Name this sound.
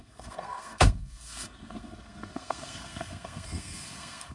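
handling noise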